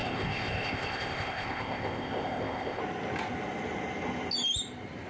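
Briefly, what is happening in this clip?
Metal lathe running with its spindle turning, as a single-point tool cuts a screw thread on a metal rod: a steady mechanical clatter.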